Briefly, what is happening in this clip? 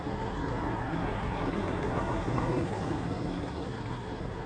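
Kenworth W900 semi truck's diesel engine idling steadily, running to build up air pressure in the air system.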